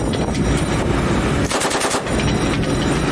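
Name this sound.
machine gun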